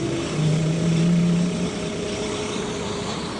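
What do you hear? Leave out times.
Rolls-Royce Trent XWB turbofans of an Airbus A350-900 running at taxi power.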